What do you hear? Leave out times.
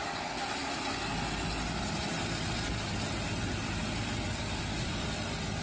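A John Deere 5100M tractor's diesel engine runs steadily under load, pulling a John Deere 550M round baler that is picking up a windrow of hay.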